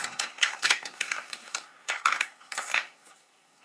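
Hollow plastic shape-sorter blocks clicking and clattering against each other and the tabletop as they are handled, a quick run of knocks that stops about three seconds in.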